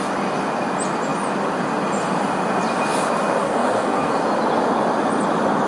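Lumo Class 803 electric train running through, a steady rush of running noise that grows slightly louder, with a few faint bird chirps above it.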